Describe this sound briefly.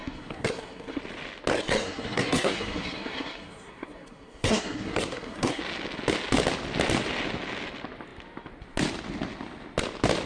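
Aerial fireworks display: shells bursting in a long run of loud bangs, many in quick clusters, each trailing off before the next.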